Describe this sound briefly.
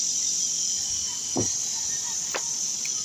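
A steady high-pitched chorus of insects trilling.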